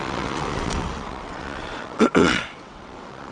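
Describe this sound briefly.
Wind buffeting the microphone over the rushing and lapping of surf water around a wading angler.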